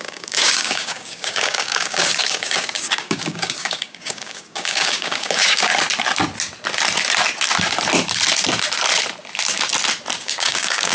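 Foil blind-box bag crinkling as it is pulled from its cardboard box and worked open by hand, with a brief lull about three and a half seconds in.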